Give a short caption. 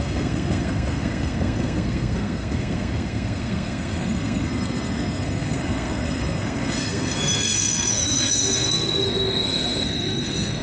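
Double-stack intermodal well cars of a freight train rolling past with a steady rumble.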